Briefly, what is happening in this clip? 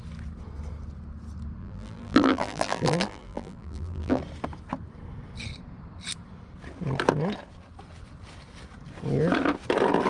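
Small trinkets and plastic toys being rummaged through in a cardboard box: scattered clicks, light clinks and cardboard rustling, with a few brief indistinct vocal sounds.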